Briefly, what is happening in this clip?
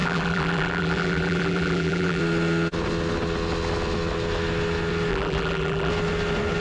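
Johnson 50 hp outboard motor running steadily at high speed, with the rush of the boat's wake and spray. The engine note holds an even pitch throughout.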